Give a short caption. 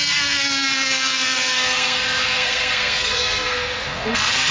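High-horsepower racing snowmobiles at full throttle on a drag strip, several engine notes at once, their pitch climbing and sagging.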